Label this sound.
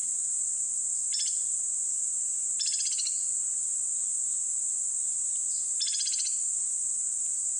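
woodpecker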